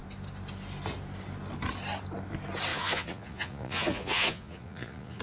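Packaging being handled: foam inserts and a small cardboard box rubbing and scraping against each other inside a cardboard shipping box, in irregular rustles and clicks. The two loudest scrapes come about two and a half seconds in and about four seconds in.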